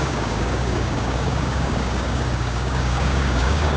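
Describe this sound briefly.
Tow truck fording a shallow rocky creek: its engine runs steadily and grows louder as it comes closer, with water washing around the wheels.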